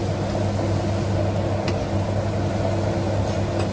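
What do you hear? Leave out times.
Greens and shrimp sizzling in a nonstick wok as a wooden spatula stirs and turns them, with a few sharp clicks of the spatula against the pan.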